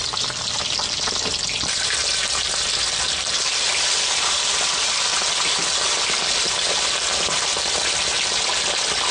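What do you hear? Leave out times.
Pieces of salted silver barb deep-frying in hot oil in a wok.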